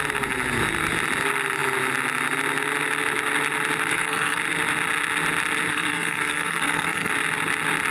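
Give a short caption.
DJI Flame Wheel quadcopter's electric motors and propellers whining, picked up by the GoPro on board, over a loud steady hiss of prop wash and wind.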